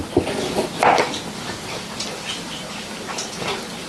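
Kitchen knife knocking on a wooden cutting board while working a carrot: a couple of light knocks, then one sharp knock about a second in, followed by faint scraping as the carrot is peeled with the knife.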